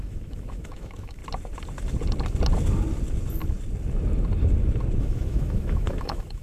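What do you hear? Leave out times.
Mountain bike riding fast down a rough dirt and leaf-litter singletrack, heard from a helmet-mounted camera: tyre rumble and wind buffeting on the microphone, with constant knocks and rattles from the bike over stones and roots.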